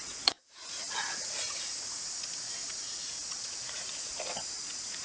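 Steady outdoor background hiss. About half a second in there is a sharp click and a brief dropout to silence, where the video cuts. A few faint small sounds follow.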